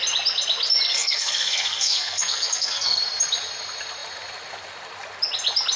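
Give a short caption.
A fountain jet splashing into a pool gives a steady rush of water.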